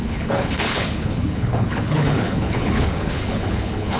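Metal lift doors sliding open: a short scrape about a second in, then a louder knock-and-scrape a little after two seconds.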